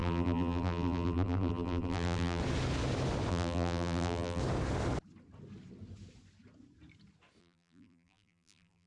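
Jet boat running at speed: a steady engine drone under the rush of water and wind. About four and a half seconds in it gives way suddenly to faint water sounds and small clicks from the boat lying still.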